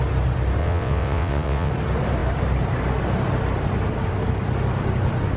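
Steady low drone of a sightseeing boat's engines under the rushing hiss of its churning wake and passing air.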